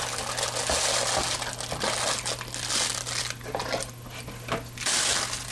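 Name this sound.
plastic bag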